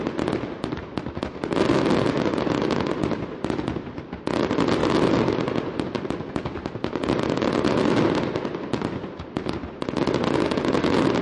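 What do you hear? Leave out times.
Aerial fireworks display by Luigi Di Matteo Fireworks.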